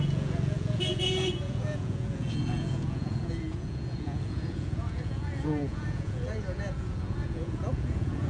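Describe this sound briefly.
Street-market traffic.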